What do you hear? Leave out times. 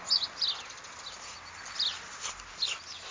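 Tibetan mastiff puppies at play, giving a few short yips and whines. Birds chirp quickly and continually behind them.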